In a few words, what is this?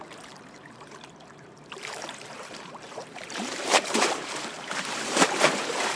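river water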